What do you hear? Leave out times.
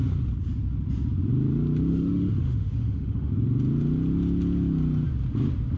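ATV engine revving under throttle as it creeps along a rough trail, its pitch rising and falling in long swells.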